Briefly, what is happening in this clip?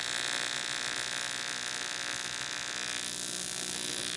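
AC TIG welding arc on aluminum from a balled pure tungsten electrode, a steady electric buzz with a hiss on top.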